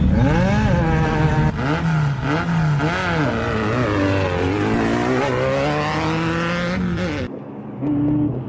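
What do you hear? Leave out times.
Off-road race buggy engines accelerating hard off a dirt start, the engine pitch climbing and dropping again and again through gear changes as one buggy after another pulls away.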